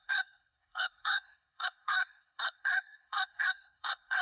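Canada goose call blown by mouth, playing double clucks at a slow, even practice tempo: about six pairs of short, sharp honking notes, one pair every three-quarters of a second.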